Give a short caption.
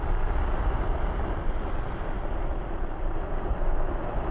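Steady city traffic ambience: a low rumble under a haze of noise.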